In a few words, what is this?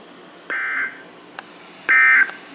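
EAS data tone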